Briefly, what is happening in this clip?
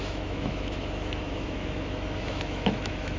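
Steady low hum of a running vehicle engine, with a few faint knocks from the nylon roof-rack straps being handled against the rack bar.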